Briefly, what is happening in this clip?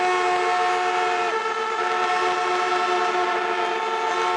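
A stadium crowd blowing many fans' horns, several long held notes at different pitches overlapping, dropping out and coming back, over a haze of crowd cheering.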